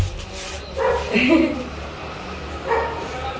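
Puppy giving a couple of short barks and yips while playing with a toy, with a few soft thumps at the start.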